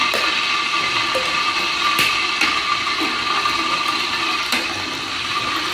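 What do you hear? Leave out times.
Water being poured from plastic bottles into an electric hot pot, with a steady rushing and splashing and a few sharp clicks of the plastic bottles being handled.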